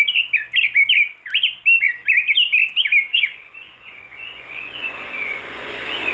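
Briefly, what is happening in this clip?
Red-billed leiothrix (Pekin robin) singing vigorously: long runs of quick, high warbled notes rising and falling.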